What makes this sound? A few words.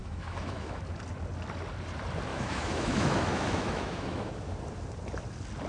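ocean waves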